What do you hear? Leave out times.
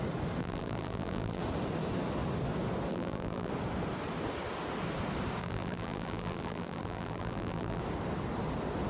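Ocean surf washing onto a sandy beach.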